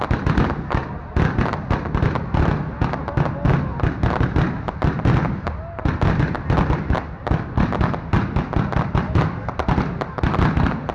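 Aerial fireworks bursting close overhead in a dense, continuous barrage of rapid bangs, several a second with no break.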